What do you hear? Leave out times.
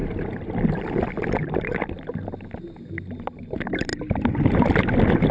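A scuba diver's exhaled regulator bubbles, heard underwater through the camera housing.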